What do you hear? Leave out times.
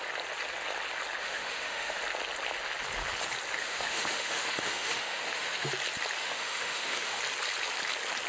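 Bacon rashers sizzling in hot oil in a cast-iron skillet.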